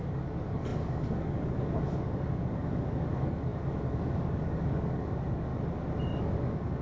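Hino QKG-LV234N3 city bus running on the road, heard from inside the cabin: a steady low engine and road rumble.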